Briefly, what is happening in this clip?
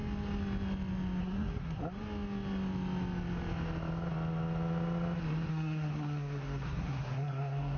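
2006 Yamaha R6's inline-four engine heard from the rider's seat with wind rushing past. It runs steadily.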